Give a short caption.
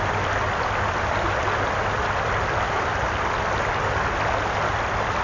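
Shallow river water flowing over a stony bed, a steady, even babble of running water with no change throughout.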